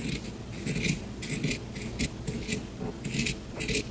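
Fabric scissors snipping through knit sweater fabric in a quick, uneven series of cuts, trimming off the sweater's bottom edge along the hem tape.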